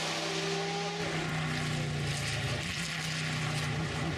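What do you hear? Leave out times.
SRT Viper race cars' V10 engines at racing speed on track. The pitch climbs hard through the gears and drops at each upshift, over several passes.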